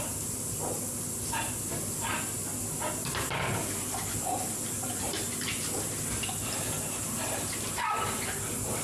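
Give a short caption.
Bathroom tap running steadily into a ceramic sink, with hands rinsed under the stream. Scattered short clicks and knocks come through.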